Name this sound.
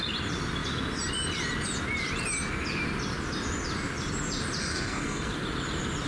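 bird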